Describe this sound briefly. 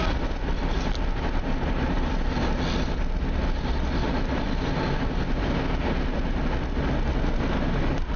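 Traffic noise from trucks on a highway.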